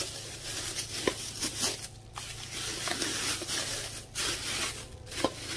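Clear plastic bag crinkling and rustling in irregular bursts with sharp little crackles, as the wax warmer wrapped in it is handled and turned over.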